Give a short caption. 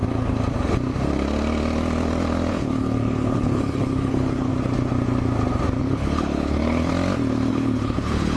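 Yamaha Raptor 700 quad's single-cylinder engine running at speed.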